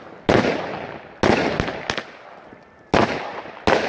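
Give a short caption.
A consumer fireworks battery firing shot after shot.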